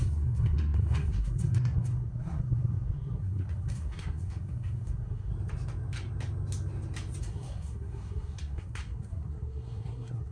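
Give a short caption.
Low, steady rumble of an oven running with its door open, with scattered light clicks and taps as a probe thermometer is handled and pushed into a roast.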